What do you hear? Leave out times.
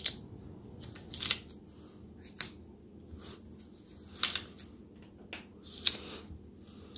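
Self-adhesive cork dots being peeled one by one off their paper backing sheet and pressed onto the undersides of tea light holders.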